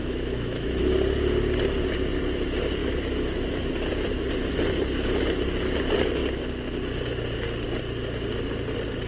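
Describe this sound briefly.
Honda scooter's small engine running as it is ridden.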